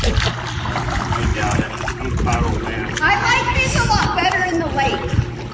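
Indistinct, distant voices, a high voice most plain from about three seconds in, over a low steady hum and low rumble.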